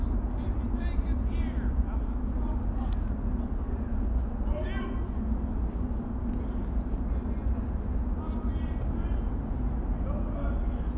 Binckhorst, Laak, The Netherlands - Policemen training at car park
Binckhorst.
Students of the police academy of the Hague which is located at Wegastraat 44 practice how to arrest suspects on a car park around the corner of their academy.
Recorded with two DPA 4060's and a Zoom H4 recorder.
Pegasusstraat, Laak, The Netherlands